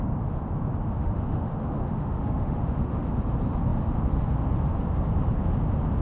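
A hand scratching and rubbing a cat's fur close to the microphone: a steady, low rustling rub.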